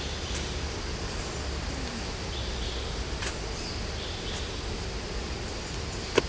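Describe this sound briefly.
Outdoor woodland ambience: a steady high insect drone over a low rumble.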